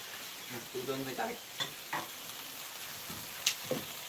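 Hot oil with fried bits sizzling faintly in a frying pan as it is lifted off the stove and poured into a bowl, with one sharp click about three and a half seconds in.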